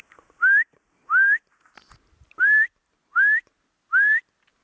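A man whistling six short notes, each sliding upward, with pauses between them, calling his laika dogs back.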